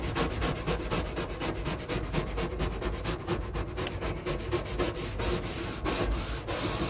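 Vinyl side-stripe decal being rubbed down hard through its paper transfer tape, in quick, even back-and-forth strokes several times a second. The stripe is being pressed onto the car's door paintwork so that it bonds with no air bubbles.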